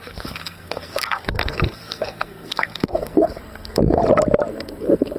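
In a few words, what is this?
water splashing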